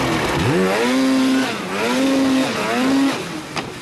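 Polaris Axys RMK snowmobile's two-stroke engine revving hard under throttle on a hillclimb: the pitch rises steeply about half a second in, holds high, and eases off and picks up again twice before dropping near the end. A short sharp click comes just before the end.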